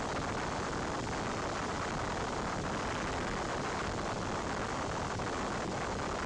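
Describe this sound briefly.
Cabin noise of a Cessna 172 in flight: the piston engine and propeller running steadily under loud wind rush, heard from inside the cabin.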